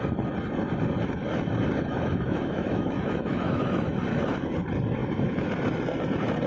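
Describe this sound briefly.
Motorcycle riding along a road, its engine running under steady wind rush over the microphone.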